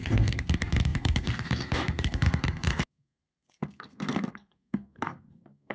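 Fingertips and nails tapping rapidly on a wooden tabletop, a dense run of quick clicks that cuts off suddenly about two and a half seconds in. After a brief silence, a few separate soft taps follow.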